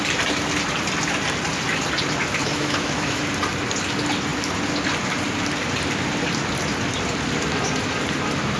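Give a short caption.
Heavy rain falling on a garden: countless drops hitting wet paving, puddles and leaves, and a stream of runoff splashing into a full container of collected rainwater.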